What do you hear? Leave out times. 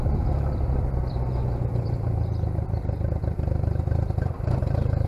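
1996 Honda CMX250C Rebel's 234 cc air-cooled parallel-twin engine running as the motorcycle rides along.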